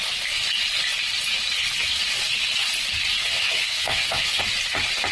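Chicken thighs sizzling in melted butter in a frying pan, a steady hiss, with a wooden spatula clicking against the pan about five times near the end.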